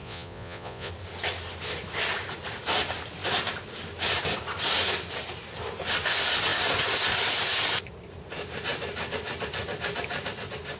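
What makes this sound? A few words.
sandpaper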